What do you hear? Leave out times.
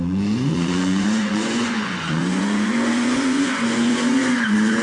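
BMW E30 doing a burnout and drifting, its rear tyres squealing in three long spells while the engine is revved and held high.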